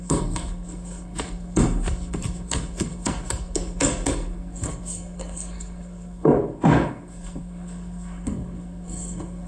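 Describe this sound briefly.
Ball of dough being kneaded and shaped by hand on a bamboo cutting board: a quick run of light taps and slaps against the wood.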